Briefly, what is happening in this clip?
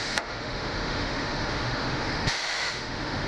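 Air-cylinder-driven sliding mill table banging into a metal hard stop with no shock absorber on the reverse stroke.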